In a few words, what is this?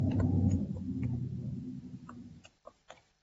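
clicks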